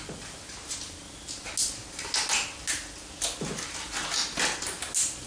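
Small plastic snack packets being torn open and crinkled by hand, in short irregular rustles.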